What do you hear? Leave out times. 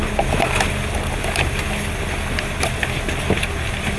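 A low, steady hum like an idling vehicle.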